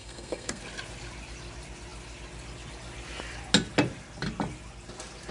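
Granulated sugar sliding out of a glass baking dish into a pan of water, a soft steady hiss, with a few sharp knocks of the dish against the pan, the loudest about three and a half seconds in.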